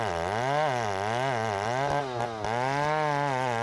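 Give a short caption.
Two-stroke chainsaw running hard while ripping lengthwise through a log of ulin (Bornean ironwood).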